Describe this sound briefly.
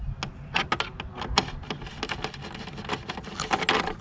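Hand screwdriver with a hex bit clicking and clinking against the bolts as the side-panel bolts of a motorcycle's tail section are unscrewed, in irregular small clicks that come in clusters.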